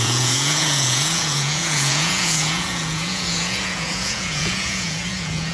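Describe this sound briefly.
Diesel pulling tractors running at full throttle, dragging a weight-transfer sled under heavy load, with thick black exhaust smoke.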